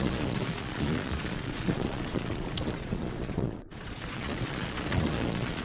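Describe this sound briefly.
Steady heavy rain falling on the ground, with a low rumble underneath.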